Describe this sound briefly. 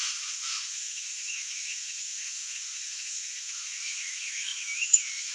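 Outdoor animal chorus.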